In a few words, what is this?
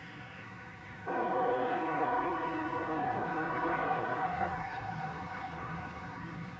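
train horn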